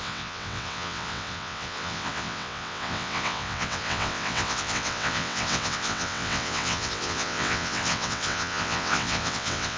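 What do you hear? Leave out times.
HO-scale model trains rolling over a model truss bridge on KATO Unitrack: a steady, dense clatter of small wheels ticking over the rail joints.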